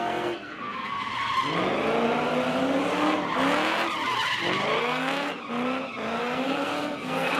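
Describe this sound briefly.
Cars drifting in a pit: engines revving up and down over and over while the tires squeal through the slides.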